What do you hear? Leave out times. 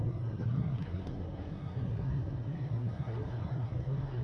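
A steady low rumble that holds an even level throughout, with faint voices in the background.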